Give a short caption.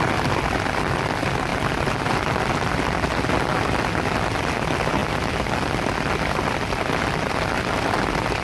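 Steady rain falling on pavement, gravel and puddles of floodwater: a continuous, even hiss.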